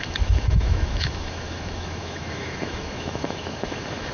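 Disposable lighter being flicked, its spark wheel giving a few sharp clicks during the first second and a half, then only faint ticks. Low wind rumble on the microphone under the first clicks.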